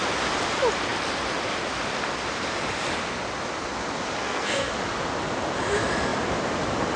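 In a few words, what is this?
surf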